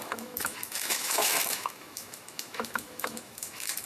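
A kitchen knife cutting into the plastic-wrapped pack of trading cards: a run of light clicks and taps, with a longer rasping crinkle of the wrapping about one and a half seconds in.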